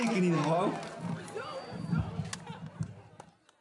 Jens en zijn vrouw tijdens Buurtfeest De verademing
Segbroek, The Netherlands, 12 May 2012